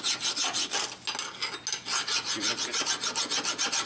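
Hand file rasping back and forth in quick strokes across a brass faucet body. The file barely bites into the metal, the sign that it is brass and not aluminium.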